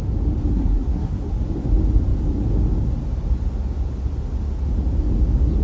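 Low, steady rumble of a car driving along a road: tyre and wind noise.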